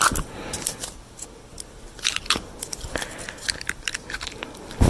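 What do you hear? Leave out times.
Small plastic clicks and handling noises as a dental appliance is taken from a blue plastic case and pushed over the teeth.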